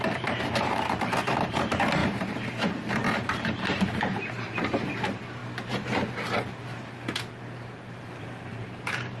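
Quick clicks, taps and rattles of plastic interior trim being worked by hand around the inside door handle of a Chevy Silverado door panel. They are busiest in the first half and thin out later, over a low steady hum.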